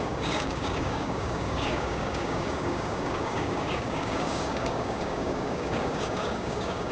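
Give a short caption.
Railway train running along the track, a steady rumble with scattered wheel clicks.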